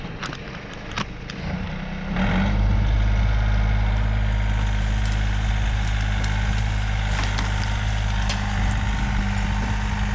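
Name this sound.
tractor engine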